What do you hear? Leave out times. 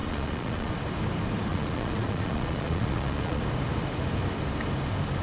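Steady, even background hiss with a faint low hum underneath, unchanging throughout.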